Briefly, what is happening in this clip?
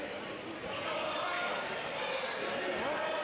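Basketball game in a gymnasium: indistinct voices of players and spectators echo through the hall over a ball bouncing on the hardwood court.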